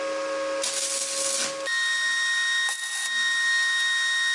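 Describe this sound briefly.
A steady humming tone.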